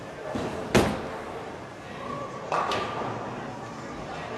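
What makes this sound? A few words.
bowling ball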